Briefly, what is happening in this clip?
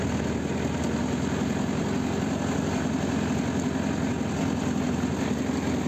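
Leyland tractor's diesel engine running steadily under way, heard from the driver's seat close to the engine, with no change in speed or load.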